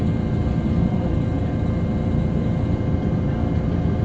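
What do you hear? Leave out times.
Hakodate City streetcar running, heard from inside the car: a steady low rumble of wheels on rail and running gear.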